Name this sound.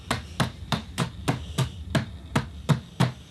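tapping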